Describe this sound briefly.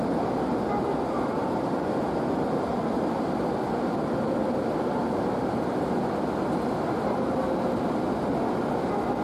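E7-series Shinkansen train running along the station platform: a steady, loud rumble and rush of the moving train that holds level throughout.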